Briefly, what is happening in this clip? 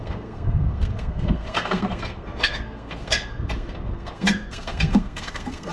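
Knocks and clatter of building work at a concrete column's metal formwork, with men's voices.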